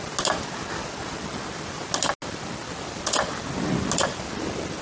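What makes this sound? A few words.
computer mouse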